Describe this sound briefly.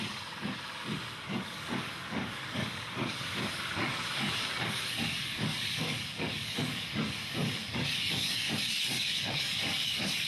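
Steam locomotive working hard, its exhaust beating in a steady rhythmic chuff with a hiss of steam, growing louder as it approaches.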